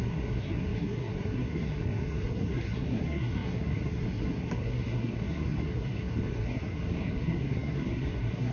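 Steady cabin rumble of a Boeing 737-800 on approach, heard inside the cabin from a seat over the wing: the CFM56-7B turbofan engine and rushing airflow.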